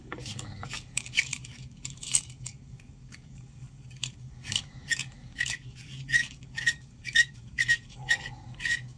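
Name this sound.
case deburring tool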